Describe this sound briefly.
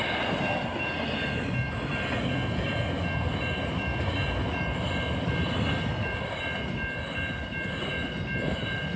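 Loaded container flat wagons of a long freight train rolling steadily past close by, with the rumble and clatter of their wheels on the rails. A steady high-pitched ringing from the wheels runs over it.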